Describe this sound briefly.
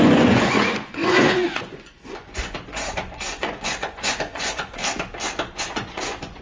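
Cordless drill running as it bores through the sheet-metal hood.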